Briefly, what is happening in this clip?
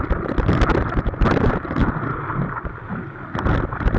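Water rushing and splashing around a surfboard-mounted action camera as the board rides through a breaking wave, with many sharp slaps of water against the board and camera housing.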